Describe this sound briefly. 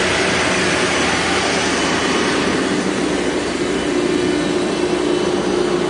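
Heavy industrial machinery running: a steady mechanical drone with a low hum underneath.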